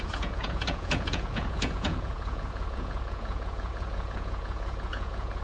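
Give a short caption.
John Deere 820 tractor engine running steadily under the camera while it tows a New Idea 551 square baler.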